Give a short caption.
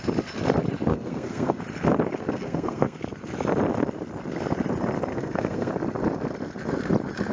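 Diamond DA42 NG's twin Austro AE300 diesel engines and propellers running at low taxi power as the aircraft rolls along the runway after landing, mixed with gusty wind on the microphone that makes the level rise and fall unevenly.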